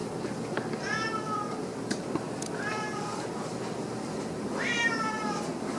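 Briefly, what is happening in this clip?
Domestic cat meowing.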